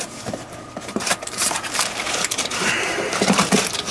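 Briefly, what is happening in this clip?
Packing wrap and tape being torn and crumpled off by hand, in irregular rustling bursts with a few louder rips.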